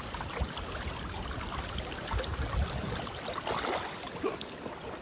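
Creek water sloshing around hands and waders as a steelhead is held in the current and released, with a splash about four seconds in as the fish kicks free.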